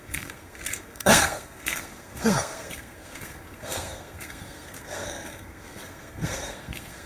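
A man breathing hard while walking briskly on a trail: a few short voiced exhalations, falling in pitch, about one and two seconds in and again later, over footsteps and phone-handling noise.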